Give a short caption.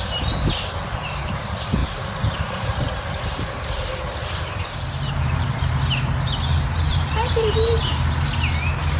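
Small birds chirping and twittering over outdoor ambience.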